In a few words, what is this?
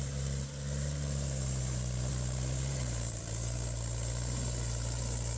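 tractor engine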